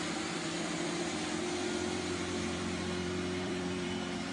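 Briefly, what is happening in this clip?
JCB 426e wheel loader's diesel engine running steadily as the loader drives over a clamp of chopped maize silage.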